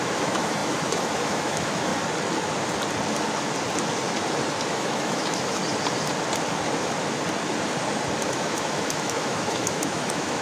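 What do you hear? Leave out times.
Steady rushing of a stream flowing over rocks, with a few faint clicks now and then.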